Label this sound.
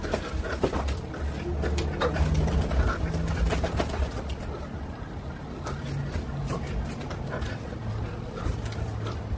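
human voice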